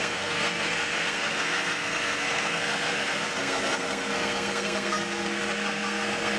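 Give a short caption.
Onboard sound of an Audi R18 e-tron quattro's V6 turbodiesel running under load at speed, its note mostly steady with gentle dips and rises in pitch, over a constant hiss.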